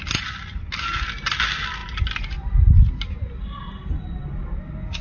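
Plastic toy backhoe loader being handled, its plastic parts rattling, clicking and scraping, with a dull thump about three seconds in.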